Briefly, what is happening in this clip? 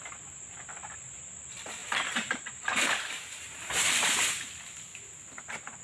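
Long-poled oil palm harvesting sickle (egrek) hooking and pulling through palm fronds.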